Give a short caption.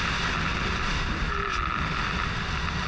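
Skis sliding over groomed snow.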